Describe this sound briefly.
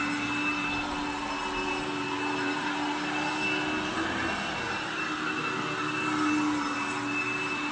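Upright vacuum cleaner running steadily as it is pushed over carpet to pick up dry soil, a constant motor hum and a higher whine over the rush of air.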